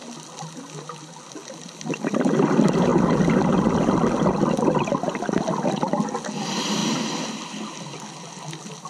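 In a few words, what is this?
scuba bubbles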